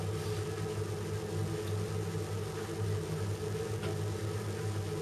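Steady low hum of a running appliance motor, with a faint click about four seconds in as a serving spoon touches the plate.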